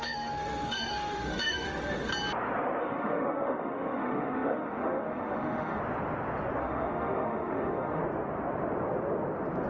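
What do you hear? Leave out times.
Steam locomotive passing close by, its bell ringing in steady repeated strokes over the rumble of the train.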